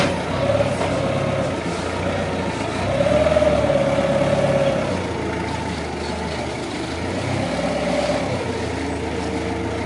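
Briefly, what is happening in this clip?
Linde forklift's engine running and revving up and down repeatedly as the truck drives and lifts a pallet, its tone rising and falling with each rev.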